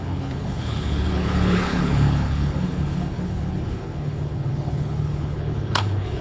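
Low rumble of a motor vehicle running, swelling about two seconds in, with one sharp click near the end.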